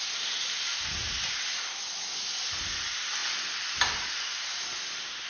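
Potato cubes, carrots and peas sizzling in oil and masala in a metal kadhai while they are stirred with a metal slotted spoon: a steady frying hiss with a few dull knocks from the stirring and one sharp click about three and a half seconds in.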